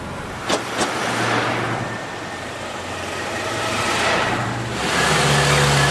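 Vintage rally cars driving past on a street, engines running with tyre noise. There are two light clicks about half a second in, and a steady engine drone grows louder from about four and a half seconds in as a car passes.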